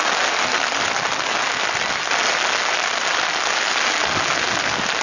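Heavy rain falling steadily, an even hiss of drops with no break.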